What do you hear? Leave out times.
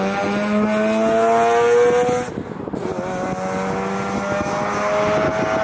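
A car's engine running hard on a race course, climbing in pitch through each gear and dropping at each shift, over and over.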